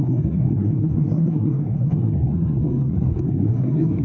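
Jet airliner cabin noise at cruise: a loud, steady drone of engines and rushing air with a low hum, unchanging throughout.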